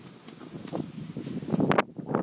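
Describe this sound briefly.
Wind buffeting the microphone while a Nissan X-Trail drives slowly over a bumpy, overgrown dry-grass meadow, with irregular thumps from the rough ground.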